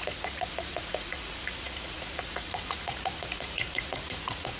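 Motor oil glugging from a plastic jug into a funnel as an engine is filled: a quick irregular run of small gurgling pops as air bubbles back into the jug, sparser about halfway through, then quicker and louder from about two and a half seconds in.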